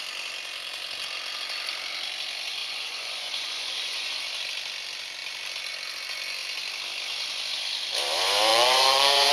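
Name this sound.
chainsaw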